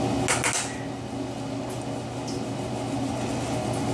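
Three quick light clicks about half a second in, then a steady low hum.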